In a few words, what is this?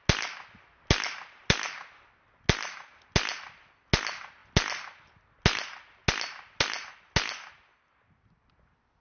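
rifle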